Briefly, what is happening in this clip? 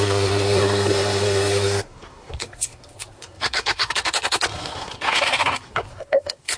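Small metal hand-work sounds: scraping and rubbing of metal parts and filler, sanding strokes, and clicks.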